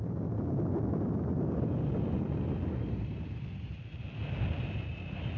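Jet aircraft engine noise: a steady low rumble, with a faint high whine coming in about one and a half seconds in.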